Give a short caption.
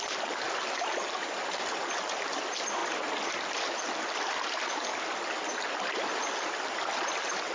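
Scattered rustling and crackling footsteps in grass and undergrowth.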